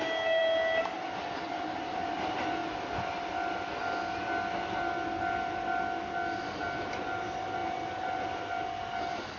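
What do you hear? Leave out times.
Japanese level crossing warning bell ringing steadily over the rumble of a passing Kotoden electric train.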